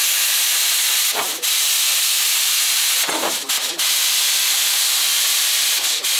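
Handheld plasma cutter slicing through a sheet-steel floor panel: a loud, steady hiss of the arc and its air flow, with a few brief dips. The cut trims the floor where it hits the engine.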